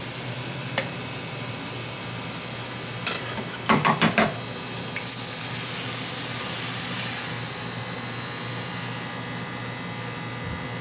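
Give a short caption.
Crepe batter sizzling on a hot crepe griddle as it is spread thin with a wooden spreader.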